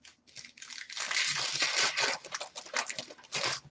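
Wrapper of an Upper Deck hockey card pack crinkling and tearing as the pack is ripped open by hand. The dense crackling builds over the first second and stops just before the end.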